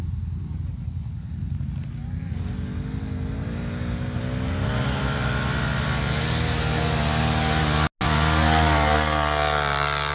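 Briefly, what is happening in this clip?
Can-Am ATV engine run hard at high revs while its tyres churn through mud.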